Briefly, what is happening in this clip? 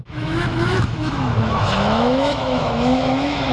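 Drift car engines on track.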